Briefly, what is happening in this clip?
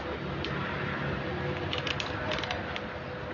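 Electric stand fan running steadily with a low hum, its motor shaft shimmed with an added washer to stop the blade shaft sliding back and forth and rattling.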